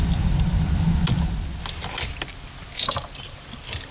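Keys on a metal keyring jangling as the ignition key of a Mercedes C-Class (W204) is turned off, with a sharp click about a second in and a few lighter clicks after. A low hum underneath fades away over the first two seconds.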